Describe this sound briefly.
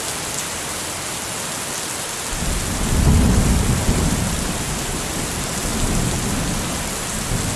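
Rain hissing steadily, with rolling thunder.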